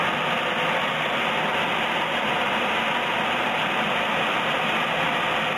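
Mobile-home furnace blower running, a steady rush of air close to the microphone: air drafting in through the open fresh-air duct into the blower compartment.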